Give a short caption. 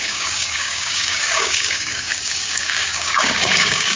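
Water splashing and trickling.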